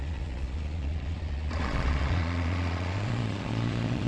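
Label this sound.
truck engine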